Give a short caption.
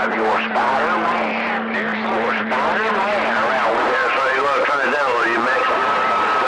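CB radio receiving long-distance skip.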